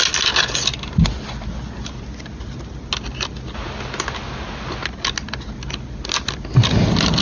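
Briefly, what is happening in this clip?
Plastic parts of a Transformers deluxe action figure clicking and rattling as hands twist and snap it through its transformation. There are scattered small clicks.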